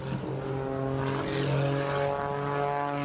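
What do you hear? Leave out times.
Aerobatic biplane's piston engine and propeller droning steadily, the pitch wavering slightly as it flies its manoeuvres.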